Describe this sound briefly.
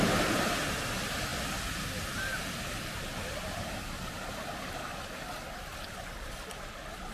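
Small surf waves breaking and washing up the sand.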